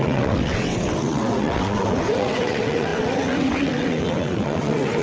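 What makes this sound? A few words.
motorcycle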